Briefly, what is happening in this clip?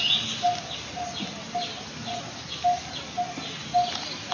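Birds calling.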